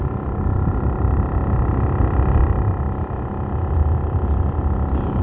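A steady mechanical drone with a low rumble and a held hum, typical of an engine running at an even pace, with a single sharp knock near the end.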